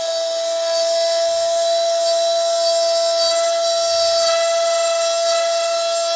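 DeWalt plunge router running at full speed with a steady high-pitched whine and hiss, its quarter-inch spiral upcut bit taking a shallow pass of about an eighth of an inch in wood as it is guided along a jig.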